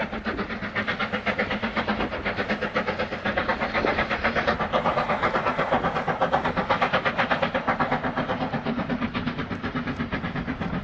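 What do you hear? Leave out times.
Steam locomotive hauling a passenger train, chuffing in a steady rhythm with hissing steam.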